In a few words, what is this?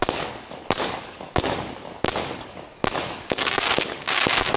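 firework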